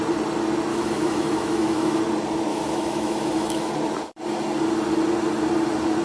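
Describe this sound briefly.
Green beans sizzling in a hot pot while a wooden spoon stirs them.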